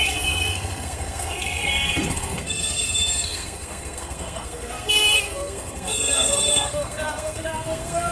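Background noise: a steady low rumble with faint voices and several short high-pitched tones, of the kind heard from street traffic with horns.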